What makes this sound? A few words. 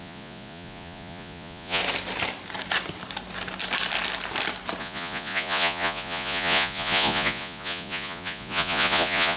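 plastic packaging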